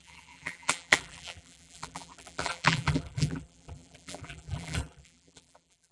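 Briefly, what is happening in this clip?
Handling knocks and thumps as a red plastic lid is picked up and fitted onto a plastic bucket.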